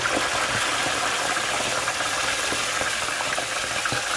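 Shrimp deep-frying in a basket in an electric deep fryer: hot oil sizzling and bubbling steadily, with small crackles.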